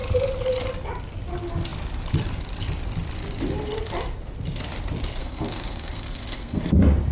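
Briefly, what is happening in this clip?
Motorised butterfly cat toy whirring and clicking steadily as its motor swings the butterfly around on its wire.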